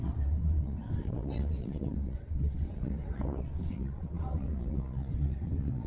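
Wind buffeting the phone's microphone, a loud, steady low rumble, with faint voices in the background.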